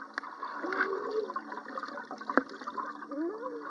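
Swimming pool heard from underwater: muffled water noise with several sharp clicks and two short wavering tones. Near the end a swimmer blows bubbles out through his nose.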